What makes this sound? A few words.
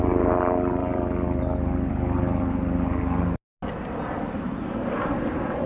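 propeller aircraft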